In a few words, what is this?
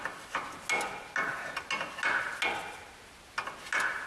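wrench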